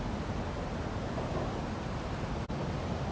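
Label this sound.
rain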